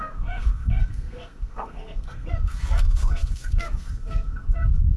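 A flock of birds calling: many short rising-and-falling calls, two or three a second, with low thumps underneath.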